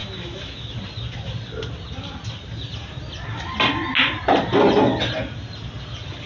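A pool shot: the cue strikes the cue ball with a sharp click a little under three and a half seconds in, and a second click follows about a third of a second later as ball meets ball.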